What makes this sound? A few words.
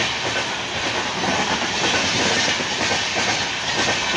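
passenger train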